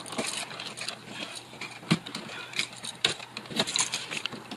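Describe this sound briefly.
Electrical wires and a light switch being pushed and bent into a crowded wall box by hand: irregular small clicks, scrapes and rustles.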